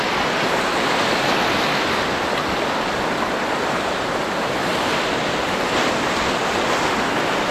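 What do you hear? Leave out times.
River Dee white-water rapids rushing and churning over rocks, heard from right at the water surface as a loud, steady wash, with occasional low buffeting on the microphone.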